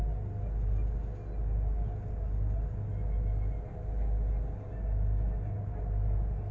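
Cruise boat's engine droning steadily, with a deep throb swelling about once a second over a steady machinery hum.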